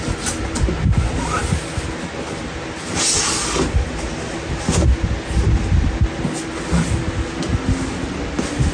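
Irregular knocks, clunks and rubbing from hands handling and working on a box fan's parts, with a brief scraping hiss about three seconds in.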